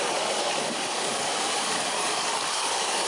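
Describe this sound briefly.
Steady rushing wind noise.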